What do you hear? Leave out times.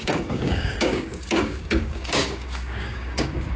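Rear doors of a Ford Transit Custom panel van being unlocked and swung open, with key and lock rattles.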